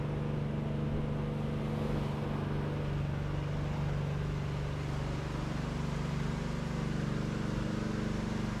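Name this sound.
boat engine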